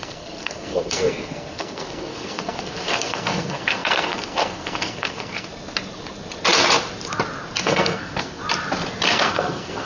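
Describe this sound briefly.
Dry sticks and palm fronds crackling and snapping as a wood fire is kindled in a brick pit stove.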